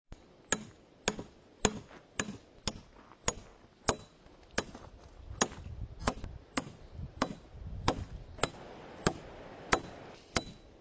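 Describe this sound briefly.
A small hatchet chopping into a log.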